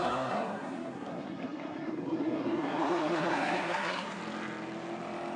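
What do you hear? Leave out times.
A pack of Pro Truck stock-car-style race trucks racing on a paved oval, engines running hard at racing speed.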